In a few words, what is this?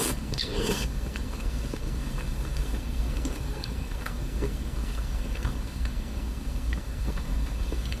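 eating noodles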